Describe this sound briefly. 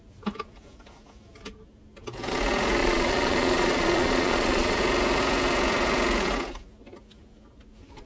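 1952 Singer 15-91 sewing machine stitching a straight seam through two pinned layers of quilting cotton.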